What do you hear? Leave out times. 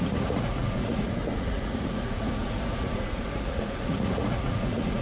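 Wheels of a rolling cabin suitcase trundling over a hard floor.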